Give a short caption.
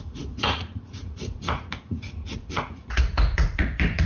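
Chef's knife cutting a Korean radish on a wooden cutting board.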